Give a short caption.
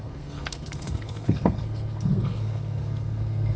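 Dogs moving about on a tiled patio: scattered light taps and clicks of claws and paws, over a steady low hum.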